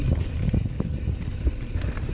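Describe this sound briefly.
Mountain bike descending a rough dirt trail at speed: tyres running over dirt and leaf litter, with wind rumbling on the microphone.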